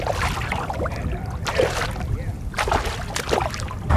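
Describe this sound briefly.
Hooked grayling thrashing at the water's surface, a few irregular splashes and sloshes.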